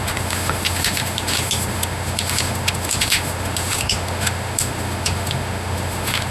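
HeShu Gear Pyraminx being turned by hand: irregular small plastic clicks and clacks as its geared pieces twist.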